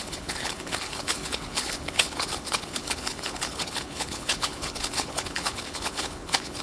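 Disposable plastic gloves crackling and rustling as hands squeeze and flatten a ball of crumbly basil scone dough, a quick run of irregular small clicks that dies away near the end.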